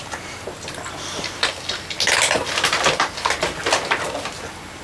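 Plastic dog food bag crinkling and rustling in a run of crackles as it is pulled and lifted off the floor, loudest a little after two seconds in.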